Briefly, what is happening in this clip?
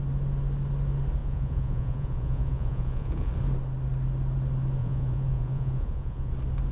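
BMW M5 E34 Touring's S38B38 3.8-litre straight-six running at steady cruising revs, heard from inside the cabin.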